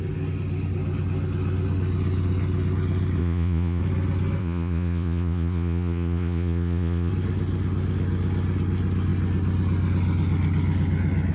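Chevrolet Silverado's V8 idling steadily shortly after a cold start, a low even exhaust note that grows louder and more pulsing toward the end.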